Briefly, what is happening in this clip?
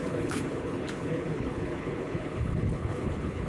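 A few light clicks from handling a laptop's plastic case and parts during disassembly.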